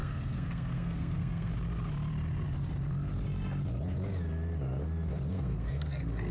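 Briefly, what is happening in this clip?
Motorcycle engine running at a steady idle, with a constant low hum.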